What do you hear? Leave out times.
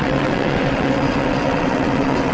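The 260 hp Scania DSC 11.71 straight-six diesel of a 1997 Scania CN113CLL city bus with a Voith D863.3 automatic gearbox, heard from inside the rear of the cabin.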